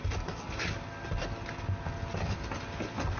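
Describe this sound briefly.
Roofing work on a shingle roof.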